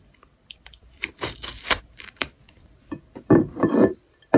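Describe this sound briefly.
Plastic snack packaging being handled.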